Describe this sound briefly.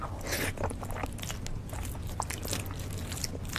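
Close-miked eating sounds: fingers squeezing and mixing soft rice with mashed carrot bharta on a banana leaf, with chewing, a dense uneven run of small wet clicks and smacks.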